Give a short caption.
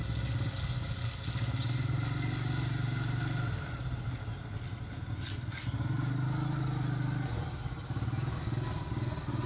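Small underbone motorcycle engine running at low speed, swelling louder and fading several times as it is ridden around and past.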